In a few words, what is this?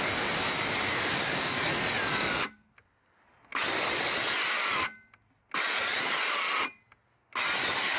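circular saw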